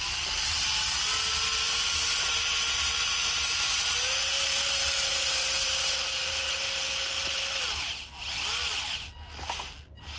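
Homemade RC New Holland toy tractor's electric drive motor and gearing whining under load as it drags a weighted pulling sled. Around two-thirds of the way through the whine cuts out and restarts several times in short spurts, then runs steadily again near the end as the tractor strains with its front wheels lifting.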